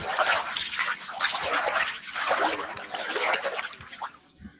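River water sloshing and splashing against the hull of a wooden boat, in repeated surges about every half second, dying away near the end.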